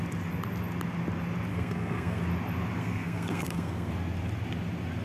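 A steady low mechanical hum, like a motor or engine running, with a few light clicks; the sharpest click comes about three and a half seconds in.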